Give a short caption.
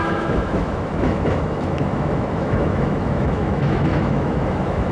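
E233 series commuter train running at low speed, a steady rumble with irregular clicks of the wheels passing over rail joints.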